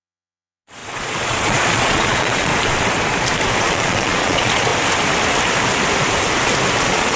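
Mountain stream running over rocks, a steady rush of water that fades in about half a second in after total silence.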